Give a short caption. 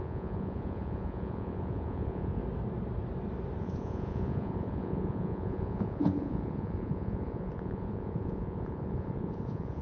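Steady road and engine rumble of a car being driven.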